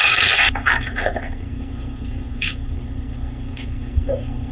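A loud rustle in the first moment, then scattered light scrapes and crackles from hands handling succulents and potting soil, over a faint steady low hum.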